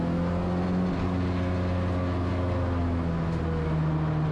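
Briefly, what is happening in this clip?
Ford Escort XR3 race car's CVH four-cylinder engine running hard, heard from inside the cabin. The engine note holds high and steps down and rises again several times as the car shifts gear and comes on and off the throttle.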